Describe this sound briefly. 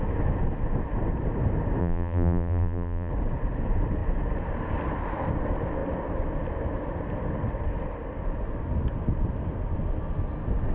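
Steady wind rush buffeting the microphone, with tyre and road noise, as an electric scooter rides along a street.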